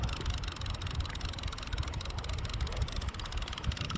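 Wind buffeting the microphone, an uneven low rumble over a steady hiss of wind and sea.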